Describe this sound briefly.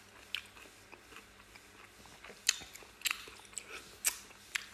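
Close-miked mouth sounds of a person eating lettuce-wrapped raw oysters in fermented fish sauce: crisp crunches of fresh lettuce and chewing, coming as irregular clicks and crunches.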